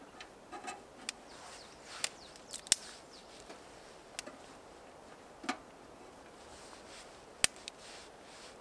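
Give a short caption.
Irregular sharp cracks and snaps of dry kindling at a small titanium wood-burning stove as the fire is being got going.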